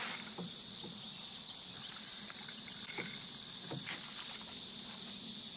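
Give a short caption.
A steady chorus of insects chirring in a high band, with a few faint clicks scattered through it.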